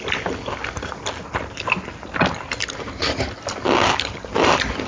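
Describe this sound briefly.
People eating rice-bowl dishes at a table: chewing with many short sharp clicks and taps.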